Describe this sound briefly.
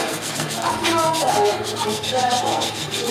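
Crayon rubbed rapidly back and forth over paper laid on a raised fossil cast, making a fossil rubbing: a continuous scratchy rasp of many quick short strokes.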